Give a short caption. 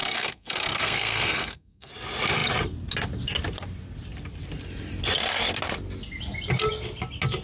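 Socket-wrench work on 21 mm front lower control arm bolts.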